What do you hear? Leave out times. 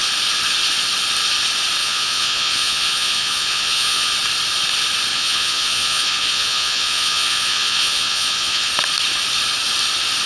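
Steady hiss of water spray falling down a wet cave shaft.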